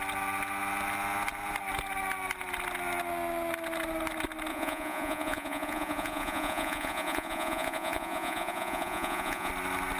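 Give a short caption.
Kawasaki Ninja 250's small parallel-twin engine running at high revs at track speed, heard from a camera on the bike.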